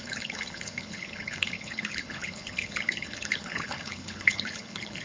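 Water from a running ceramic cat drinking fountain splashing and dripping into its bowl as a steady patter of many small plinking drops, with one louder drop about four and a half seconds in.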